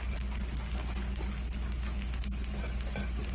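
Takoyaki batter sizzling in the wells of a hot takoyaki plate: a steady frying hiss with scattered small crackles and one sharper pop about a second in.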